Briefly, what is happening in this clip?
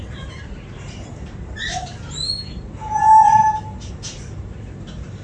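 A 25-day-old Indian ringneck parakeet chick begging while it is syringe-fed: a rapid, uneven run of short squeaky chirps.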